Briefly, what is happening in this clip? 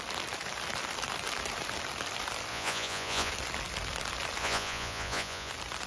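Steady rain falling on a tent, heard from inside: an even hiss with many separate drop hits on the fabric.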